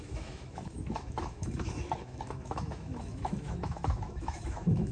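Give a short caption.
A horse's hooves clip-clopping on the road as it pulls a buggy, with the cart rattling along.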